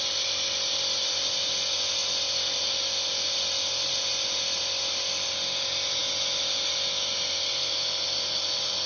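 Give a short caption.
A car's petrol engine running steadily, heard close over the engine bay, with a loud high hiss and steady whining tones over it. The engine is running during a carbon-cleaning treatment, with cleaner liquid fed in through a hose.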